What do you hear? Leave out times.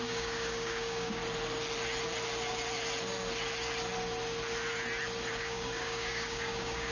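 Electric nail drill running at a steady speed, giving a constant hum. Its cylindrical grinding bit is filing down a thick toenail crusted with fungus.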